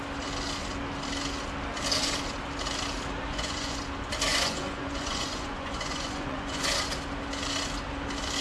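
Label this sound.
ship machinery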